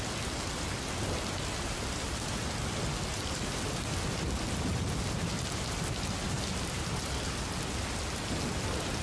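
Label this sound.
thunderstorm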